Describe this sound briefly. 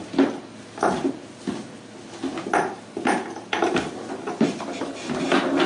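A dresser sliding down wooden stairs on a homemade ramp, creaking and scraping.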